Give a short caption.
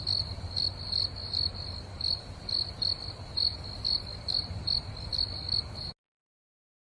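Recorded cricket chirping over a low rumble.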